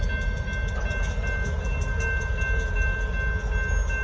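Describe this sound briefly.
Local freight train moving slowly in reverse past a grade crossing: a steady low rumble.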